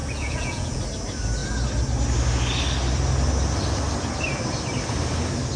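Outdoor ambience: short, scattered bird chirps over a steady low rumble.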